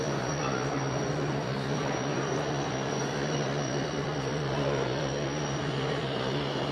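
Steady low hum under a dense murmur of many voices: the ambient din of a crowded exhibition hall.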